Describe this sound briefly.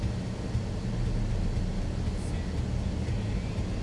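Car cabin noise while driving.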